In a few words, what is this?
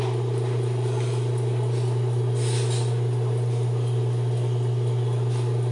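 dishwasher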